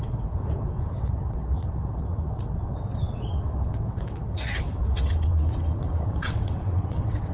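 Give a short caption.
Plastic zip ties being pulled and ratcheted tight around a corrugated wire loom: a handful of short zipping bursts.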